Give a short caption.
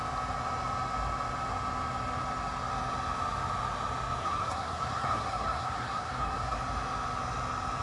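Algolaser DIY kit diode laser engraver running an engraving job: a steady motor whine and hum as the laser head moves back and forth over the workpiece.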